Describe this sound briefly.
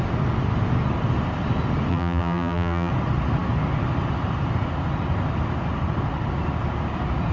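Steady low diesel rumble with a faint steady hum from a standing passenger train idling.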